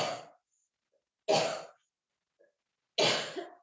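A person coughing three times, each cough short and sharp, about a second and a half apart.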